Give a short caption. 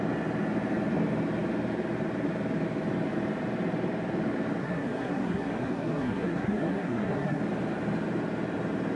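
Motor launch's engine running steadily under way at cruising speed, a continuous drone with a few steady tones, over the rush of water from the wake.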